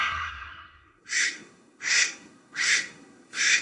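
An alarm going off: a longer tone that fades over the first second, then a short sound repeating four times, about 0.8 s apart.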